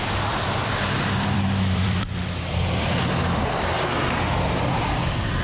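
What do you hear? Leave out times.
Freeway traffic rushing past on wet pavement, swelling and easing as vehicles go by, with a vehicle engine running low underneath.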